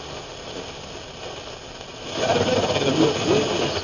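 GE Superadio AM receiver playing static and hiss through its speaker while tuned to a weak, distant AM station. A bit past halfway the noise swells and a faint station comes up under it, buried in the static.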